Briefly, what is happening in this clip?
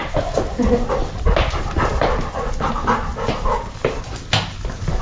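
English Labrador Retriever panting, heard up close from a camera strapped to his body, with a few sharp knocks as the camera bumps during his movement.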